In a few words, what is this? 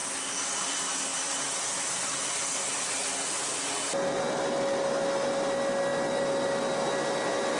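aircraft cabin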